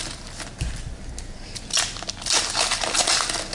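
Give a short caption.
Shiny foil trading-card pack wrappers crinkling and tearing as packs are opened by hand, in irregular bursts.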